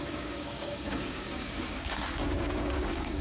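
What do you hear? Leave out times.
ROLL-STRIPPER RO-2 floor stripper running with a steady hum as its blade prys up glued three-layer parquet, the wood cracking and splintering. The breaking wood gets louder in three stretches.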